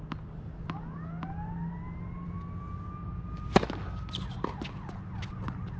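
A tennis ball is bounced a few times before a serve, then the racket hits the serve with a sharp crack, the loudest sound, about four seconds in, followed by more ball and shoe sounds on the hard court. Under this, a siren-like wail rises about a second in and holds a steady pitch for a few seconds.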